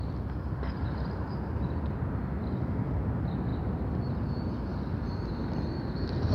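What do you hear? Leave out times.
Wind on the microphone: a steady, uneven low rumble, with a faint thin high tone coming and going.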